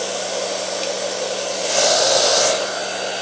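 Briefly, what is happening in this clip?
Hair dryer blowing air onto wet alcohol ink on a linen panel, running steadily with a hum.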